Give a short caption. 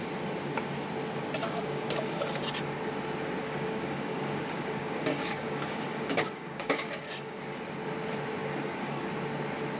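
Wooden pestle knocking and scraping in a clay mortar as boiled bamboo-shoot strips are pounded and mixed.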